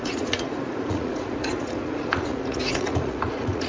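Wet soaked poha (flattened rice) being tipped and scraped from a steel bowl into a stainless steel mixer-grinder jar: soft squishes with a scatter of short light clicks.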